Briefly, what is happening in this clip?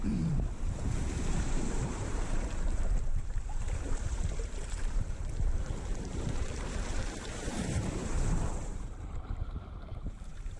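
Small waves washing in and out over shingle and rocks at the water's edge, swelling and easing, with wind buffeting the microphone.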